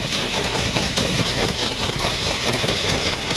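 Hydro-demolition unit running steadily: the noise of its high-pressure water jet blasting the concrete deck, over a low machine hum.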